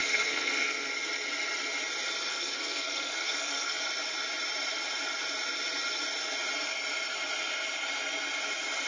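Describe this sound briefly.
Handheld craft heat tool blowing hot air to dry wet watercolour paint.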